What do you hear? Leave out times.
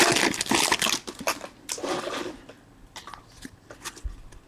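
A trading-card pack being torn open.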